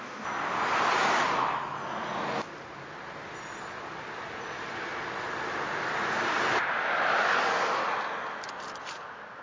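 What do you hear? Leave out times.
Street sound with cars passing: noise swells up and fades away several times.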